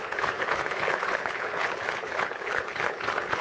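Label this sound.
applause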